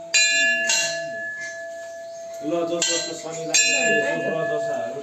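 Brass Hindu temple bells struck by hand, four strikes in two pairs about two and a half seconds apart, each ringing on and slowly fading over a steady hum.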